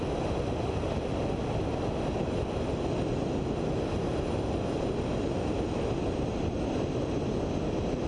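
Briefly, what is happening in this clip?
Steady rumble of a vehicle travelling along a road: constant tyre and wind noise with no distinct engine note and no changes.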